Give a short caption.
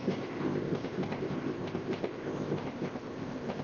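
JR West 201 series electric commuter train crossing a steel railway bridge.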